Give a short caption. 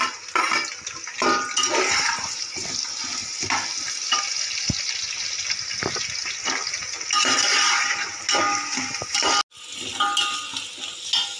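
Sliced shallots and whole green chillies sizzling in hot oil and ghee in a large aluminium pot, stirred with a perforated metal skimmer ladle that clinks and scrapes against the pot.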